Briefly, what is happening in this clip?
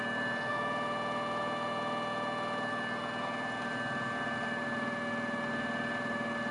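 Small electric motor of a modified Miele W1 toy washing machine turning its water-filled drum: a steady whine, its pitch shifting slightly now and then.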